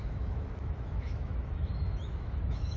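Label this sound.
birds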